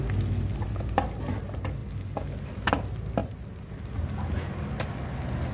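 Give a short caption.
Chopped onions sizzling as they fry in ghee in a metal karahi, being browned, while a metal ladle stirs and scrapes against the pan.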